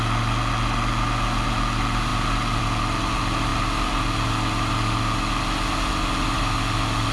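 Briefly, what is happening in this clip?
Super Petrel amphibious biplane's engine and propeller droning steadily in level cruise, with wind rushing over the wing-mounted camera.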